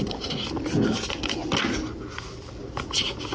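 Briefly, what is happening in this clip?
Pages of a small, worn paper notebook being turned by hand, one after another.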